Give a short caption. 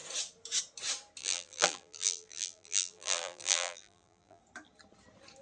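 A folded cloth pressed and rubbed over a roti on a hot iron tawa.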